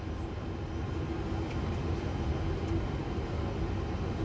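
Steady low rumble with a faint steady hum on a parked Boeing 747 freighter's flight deck, engines not yet started: the aircraft's systems running before pushback.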